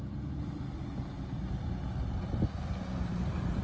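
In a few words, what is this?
SUV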